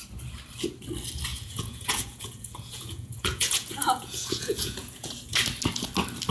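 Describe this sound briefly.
Sneakers scuffing and running on concrete and gravelly dirt as two kids fight over a soccer ball, with scattered sharp knocks from the ball being kicked, and brief children's voices.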